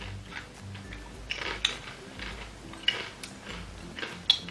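Crunchy salty potato-ring snacks being bitten and chewed, with three sharp crunches among softer chewing noises.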